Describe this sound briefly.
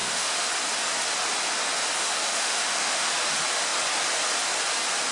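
Heavy storm rain pouring down steadily, an even rushing hiss.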